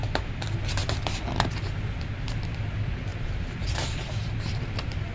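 Pages of a large glossy photo book being handled and turned by hand: scattered light clicks and paper rustles, with a longer swish of a page turning about four seconds in.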